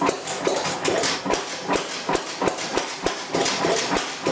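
Economy throttle-governed stationary gas engine firing with a sharp bang about two to three times a second, the beats slightly uneven: it is just catching and starting to run once fuel reaches it.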